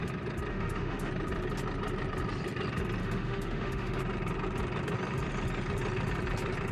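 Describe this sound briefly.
Evinrude outboard motor running steadily at low trolling speed, pushing the jon boat.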